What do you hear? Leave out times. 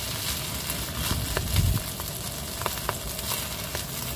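Meat and vegetables sizzling steadily on a small camping griddle, with scattered clicks and scrapes of a metal utensil stirring the food on the griddle.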